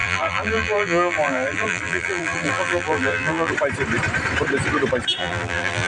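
A man talking continuously, with steady vehicle engine noise in the background.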